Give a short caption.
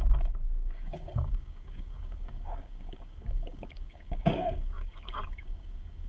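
Speargun fired underwater.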